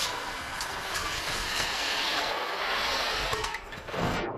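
Loud rushing, splashing water noise with a few knocks, turning suddenly muffled about four seconds in as the action camera goes under water.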